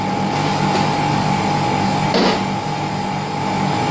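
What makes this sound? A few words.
cupboard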